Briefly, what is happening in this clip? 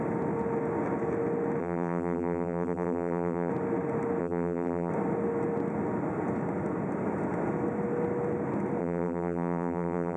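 Cabin noise of an Airbus A319 on final approach to landing.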